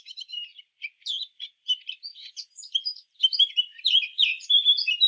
Sound effects > Animals
A morning recording of an Eurasian Blackcap. Edited in Rx11.
Bird, birds, blackcap, chirp, field-recording, morning, nature, songbird